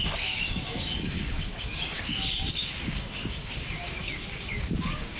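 Small birds chirping here and there, over a low rumbling noise on the microphone with a few soft thumps near the start and about four and a half seconds in.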